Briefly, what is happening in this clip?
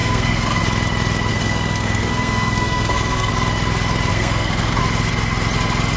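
Garden tractor's Kohler CH730S 25 hp V-twin engine running steadily under load, driving a front-mounted Simplicity snowblower through deep snow, with a steady high whine alongside it.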